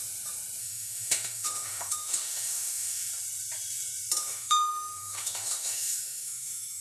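Green peas sizzling in hot oil in a metal handi as they are stirred in, with a metal spoon knocking and scraping against the pot several times; the loudest clink rings about four and a half seconds in. The sizzle dies down near the end.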